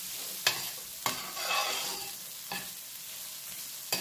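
Metal spoon stirring and scraping jackfruit seeds and onions in a stainless steel frying pan, over a steady light sizzle of hot oil. About four sharp clicks come from the spoon knocking the pan.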